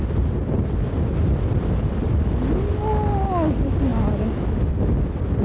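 Strong wind buffeting the microphone on a moving motorcycle: a loud, steady rush with deep rumbling that covers nearly everything else.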